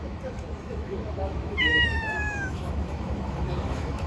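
A cat meowing once, about two seconds in: a single drawn-out meow just under a second long that falls slightly in pitch.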